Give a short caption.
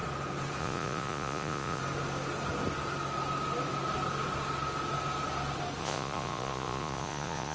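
Machine-shop machinery running.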